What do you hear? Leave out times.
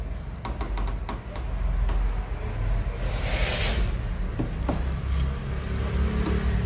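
Small clicks and taps of hands handling wires and multimeter test leads.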